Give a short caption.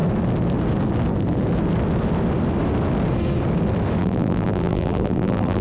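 Yamaha XJ6's ECU-remapped 600 cc inline-four engine accelerating at full throttle.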